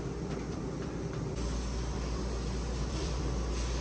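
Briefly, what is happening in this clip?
Factory machinery running with a steady hum.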